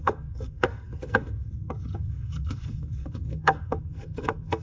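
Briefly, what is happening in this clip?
Scattered light clicks and knocks of parts being handled in an engine bay, as a gloved hand works at the water pump and thermostat housing and an inspection mirror is moved beside it, over a steady low hum.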